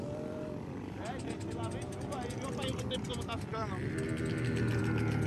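Motorcycle engines revving up and down across the runway as riders pull wheelies. A nearer motorcycle engine runs steadily and grows louder over the last second or two.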